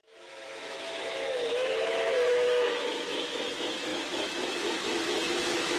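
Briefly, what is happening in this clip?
O-gauge model trains running on the layout's three-rail track.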